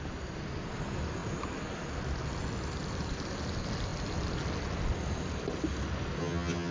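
Steady low rumble of wind on the microphone, with a few light clinks near the end as the clay tajine lid is set on its base.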